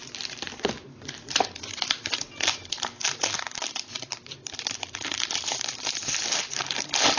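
Foil wrappers of 2017 Bowman Chrome Mini card packs crinkling and tearing as they are opened by hand. A loud snap comes at the start, then a run of sharp crackles, and the crinkling grows denser in the last couple of seconds.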